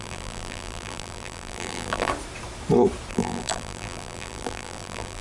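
Small metallic clicks and taps from adjusting the tool height in a mini lathe's tool post with a hex key. One short, much louder sound comes just after two and a half seconds in.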